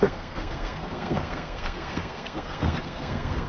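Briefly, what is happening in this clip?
Wind buffeting the microphone and water washing along the hull of a small sailing dinghy under way.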